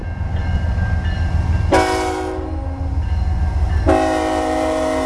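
Approaching diesel locomotive sounding its air horn for a grade crossing: one blast about two seconds in, then a second, longer blast starting about four seconds in, over the low rumble of the locomotive.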